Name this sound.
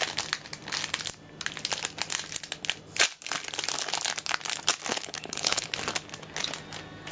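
packaging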